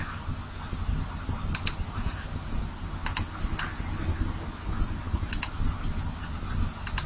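Computer mouse clicks: a few sharp clicks, several in quick pairs, spaced a second or more apart, over a steady low hum.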